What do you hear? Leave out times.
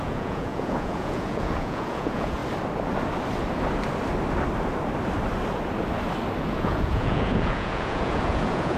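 Shallow surf washing and breaking, with wind on the microphone.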